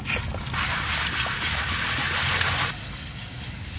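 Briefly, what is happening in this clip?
Something being poured.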